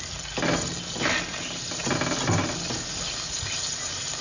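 Butter melting and sizzling in a stainless steel saucepan while a wire whisk stirs it, scraping and tapping against the pan a few times. This is butter being melted to start a white sauce.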